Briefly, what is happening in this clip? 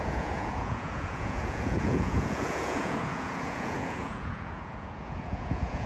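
Strong wind buffeting the microphone in gusts, over the distant rumble of a jet airliner's engines as it slows and rolls out on the runway after landing.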